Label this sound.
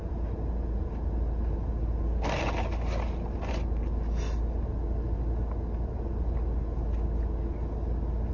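chewing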